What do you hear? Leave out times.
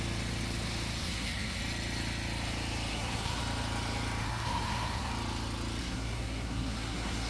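Gutter vacuum running steadily, its hose nozzle held in pooled dirty water at a flex barrier, sucking the water up off block paving.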